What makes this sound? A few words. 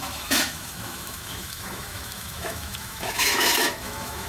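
frying pan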